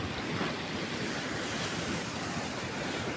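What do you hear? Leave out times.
Steady rushing of fast-flowing irrigation canal water, mixed with wind buffeting the microphone.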